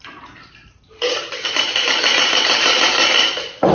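Ice rattling inside a metal cocktail shaker tin while a drink is double-strained through a fine strainer. Near the end comes one sharp knock as the tin is set down on the wooden bar top.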